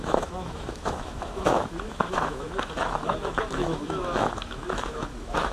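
Indistinct background voices of people talking, with no clear words, quieter than the nearby narration.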